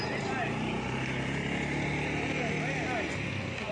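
Motor scooter engine running as it passes close by, fading out about three and a half seconds in.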